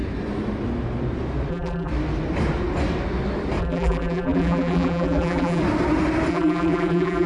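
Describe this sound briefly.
Ezh3 metro train pulling out of the station and accelerating past: the traction motors give a whine that rises in pitch, over a rumble and wheel clicks, growing louder as the cars go by.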